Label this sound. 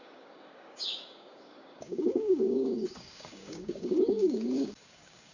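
pigeon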